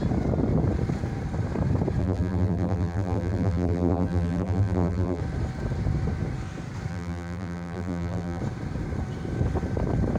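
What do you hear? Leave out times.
A vehicle driving along a street, its engine and road noise running steadily, with wind buffeting the microphone.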